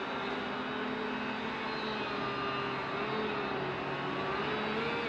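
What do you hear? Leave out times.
Diesel engine of a tree-felling machine running steadily under load, its pitch wavering slightly up and down.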